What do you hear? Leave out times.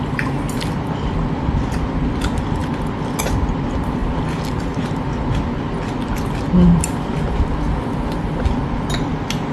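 Metal chopsticks clicking now and then against ceramic dishes.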